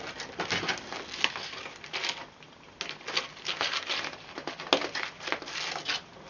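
Dried tomato leather being peeled off a plastic Ezidri dehydrator tray and handled: irregular crinkling and rustling with sharp clicks, pausing briefly about two and a half seconds in.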